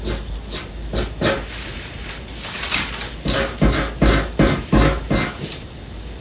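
Pastel pencil flicking short hair strokes across pastel mat paper: a faint run of quick scratches that comes faster about halfway through.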